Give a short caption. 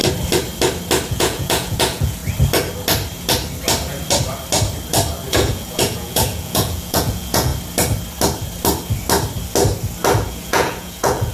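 Hammer driving nails through a wooden tabletop into a log table leg.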